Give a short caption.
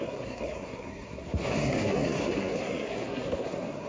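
Ocean surf washing on a rocky shore.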